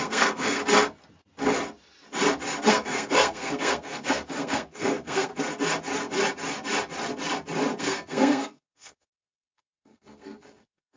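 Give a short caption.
Fine-toothed dovetail saw (18 points per inch) hand-cutting a dovetail tail in birch: light starting strokes.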